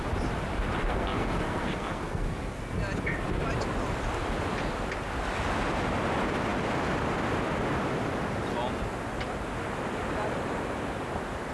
Soundscapes > Urban
AMB Calella beach waves German tourists LR
Calella beach with German speaking tourists.
barcelona, calella, catalunya, field-recording, german, stereo, tourists, waves